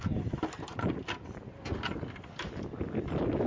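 Old wooden plank outhouse door being unlatched and pulled open: a string of irregular knocks, clicks and rattles from the wooden latch bar and boards, over a low rumble.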